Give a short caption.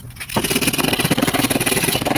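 A steel blade scraping the cosmoline-soaked wood of a Lee Enfield rifle stock, stripping the soiled surface down toward bare wood.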